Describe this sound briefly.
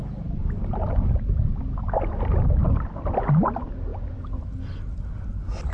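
Water sloshing and splashing as a swimmer and Asian small-clawed otters paddle, close to a microphone at the water's surface.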